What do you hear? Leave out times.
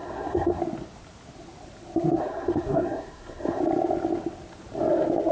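Muffled underwater noise picked up by an action camera's waterproof housing: water rushing and sloshing around the camera as it moves, swelling and fading in surges.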